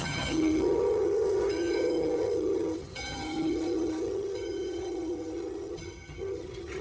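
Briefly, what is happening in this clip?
Steam whistle of a 1920 ALCO steam locomotive sounding a chord.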